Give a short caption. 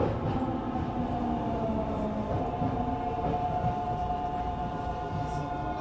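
Yokohama Blue Line 3000A-series subway car running, its Mitsubishi GTO-VVVF inverter and traction motors whining in several steady tones that shift slowly in pitch, over a steady rumble of wheels on rail.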